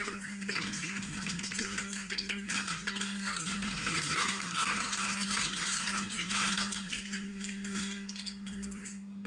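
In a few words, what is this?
frying spices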